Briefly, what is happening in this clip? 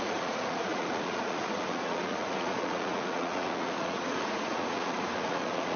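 WL-24 eddy-current vegetable washing machine running: water churning and splashing steadily in its tank as the current tumbles leafy greens, with a machine running underneath.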